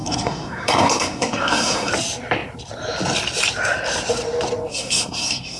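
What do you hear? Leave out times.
A sheet of stiff brown paper being handled and folded on a wooden desk: rustling and rubbing as a hand presses and slides across it.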